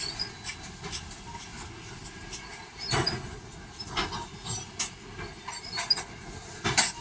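Loaded freight cars of a Canadian National train rolling past: a steady rumble of steel wheels on the rails, broken by a sharp click about once a second, loudest a little after three seconds in and again near seven seconds.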